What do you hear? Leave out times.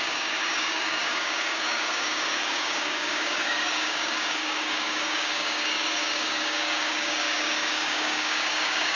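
iRobot Roomba 980 robot vacuum running steadily while cleaning along wall edges and corners: an even whir of its suction motor and brushes with a few faint steady tones.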